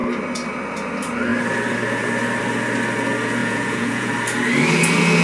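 Electric stand mixer running. Its motor whine steps up in pitch three times and gets louder as the speed is turned up.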